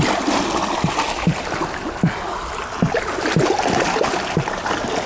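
Redfish (red drum) drumming out of the water: a series of short, low knocks, irregularly spaced a few per second, made by its sonic muscles working against the swim bladder. Sea water washes over the jetty rocks underneath.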